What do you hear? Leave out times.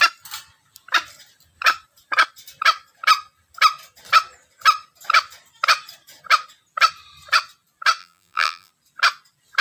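Green junglefowl calling.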